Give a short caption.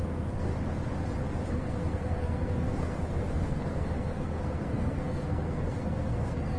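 Scania truck cruising at a steady speed, heard from inside the cab: an even engine drone with a constant hum, over road and tyre noise.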